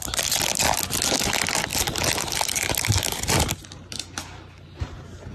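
Foil wrapper of a Topps Chrome Update baseball card pack crinkling and tearing as it is ripped open by hand. The crinkling stops about three and a half seconds in, leaving only faint handling of the cards.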